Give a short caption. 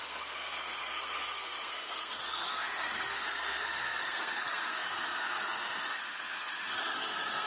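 Heavy machinery running steadily: a constant loud hiss with a faint low hum underneath.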